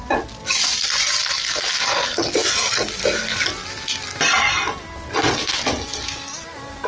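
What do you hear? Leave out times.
Slotted metal spatula scraping and clinking against a metal frying pan as a fried egg is loosened and turned, with the egg sizzling in the oil.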